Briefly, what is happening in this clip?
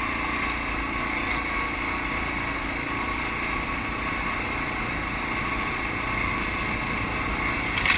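An ATV's engine running steadily as it climbs a rough dirt track, heard from on board.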